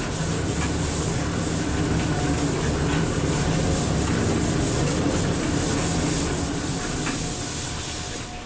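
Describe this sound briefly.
Westinghouse overhead traction elevator car travelling upward.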